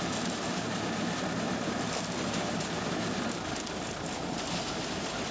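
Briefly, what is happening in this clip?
Self-loading concrete mixer's diesel engine running: a steady, noisy rumble with scattered rattles and clicks.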